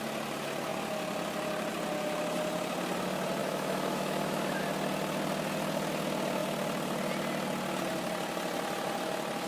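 Powertrac 4WD tractor's diesel engine running steadily at an even pitch while it pulls a rotavator through a flooded paddy field.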